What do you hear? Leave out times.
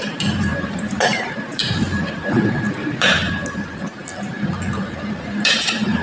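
Metal spoons clinking and scraping against plates as two children eat noodles, with about seven sharp clinks spread through. A faint steady high tone runs underneath.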